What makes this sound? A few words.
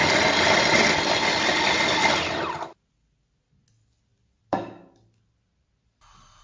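food chopper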